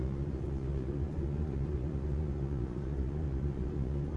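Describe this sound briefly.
Steady cabin noise inside an Airbus A320-214 with CFM56 engines in flight: a loud, even low rumble of engines and airflow.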